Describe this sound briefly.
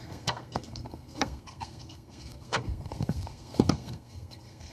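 Irregular knocks, taps and rustling from a person moving and handling things close to the microphone, with a few louder sharp knocks scattered through.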